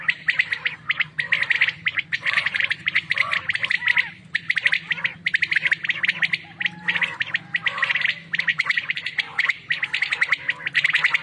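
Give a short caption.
Caged quail calling, many at once: a dense chorus of rapid, repeated high chirps that overlaps almost without pause.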